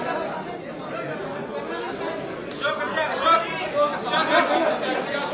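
Indistinct chatter of several people talking over one another, getting livelier about halfway through.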